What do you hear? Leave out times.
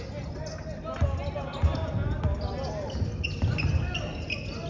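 Basketball bouncing on a hardwood gym floor during play, with players' voices echoing around the hall.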